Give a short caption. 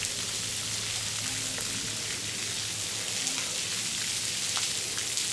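Splash pad ground fountains spraying water and pattering onto wet pavement, a steady hiss.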